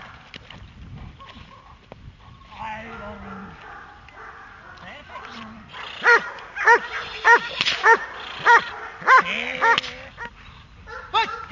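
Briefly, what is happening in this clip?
German Shepherd barking during bite-sleeve work with a helper.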